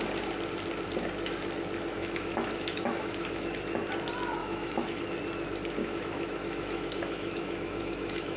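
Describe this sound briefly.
Pieces of salted Spanish mackerel sizzling in hot oil in a wok, fried golden brown, with a spatula and wire strainer clicking and scraping against the pan as the fish is lifted out.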